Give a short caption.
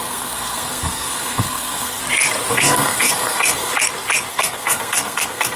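Little Bing toy steam engine running on live steam. It gives a few separate puffs.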